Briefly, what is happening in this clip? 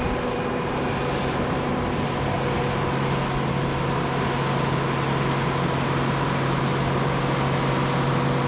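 Steady machine noise with several held tones, running without a break.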